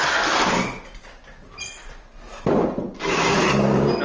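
A wooden 2x4 workbench frame being flipped over onto its legs: wood scraping and knocking against the floor in two loud bursts, one at the start and a sharper one about three seconds in.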